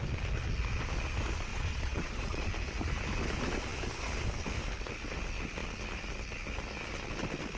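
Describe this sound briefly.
A mountain bike rolling along a dirt trail: tyre and trail rumble with scattered clicks and rattles, under wind buffeting the microphone.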